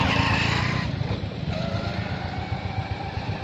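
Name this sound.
vehicle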